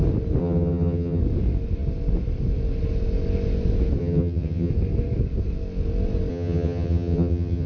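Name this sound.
motorcycle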